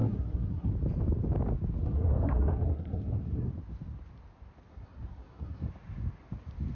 Soundscapes > Urban
A windy street in the city
City, Wind